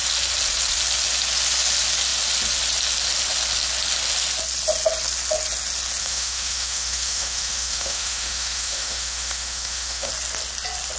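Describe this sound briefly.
Steady hiss of food frying in butter in a cast-iron skillet, first tomato halves and sliced mushrooms, with a few light clicks scattered through.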